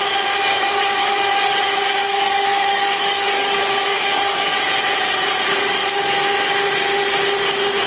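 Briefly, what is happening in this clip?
TSE70 pet food extrusion line machinery running.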